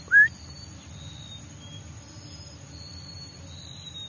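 Steady high-pitched insect drone of crickets with faint thin whistles over it, broken once about half a second in by a single short, loud rising chirp.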